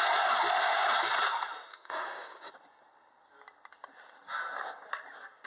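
Honda R20A2 2.0-litre four-cylinder engine turned over on its starter for a compression test: a steady whir with a regular beat of about three pulses a second that stops about one and a half seconds in. Afterwards only light handling and scraping sounds are heard.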